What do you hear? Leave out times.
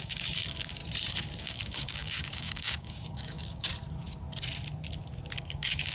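Dry, papery onion skins crackling and tearing as red onions are peeled with a knife.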